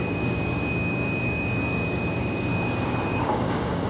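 A single steady high-pitched tone held at one pitch for about three and a half seconds, then cutting off, over a low steady hum.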